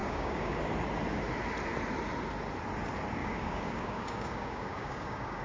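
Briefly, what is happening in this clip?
Road traffic: a steady rush of tyres and engines from passing cars, swelling several times as vehicles go by.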